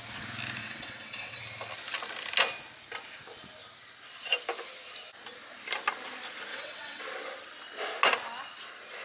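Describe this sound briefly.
Plastic wire connectors being handled and unplugged on an air conditioner's control circuit board.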